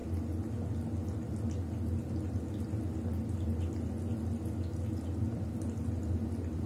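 Thin stream of water running steadily from a bathtub spout into the tub, with small scattered drip ticks.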